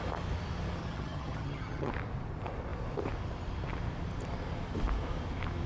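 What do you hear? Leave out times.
Footsteps on a gravel path over a steady low rumble, with scattered sharp clicks.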